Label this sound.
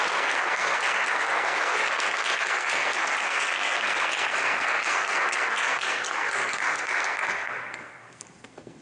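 audience applause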